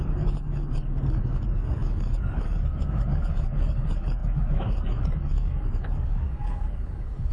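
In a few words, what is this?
car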